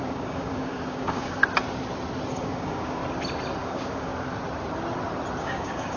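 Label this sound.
outdoor ambience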